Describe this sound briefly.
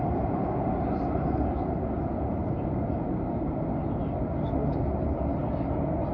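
Elizabeth line train running steadily, heard from inside the carriage: a continuous rumble and rush of wheels and air that keeps up the whole time without a stop.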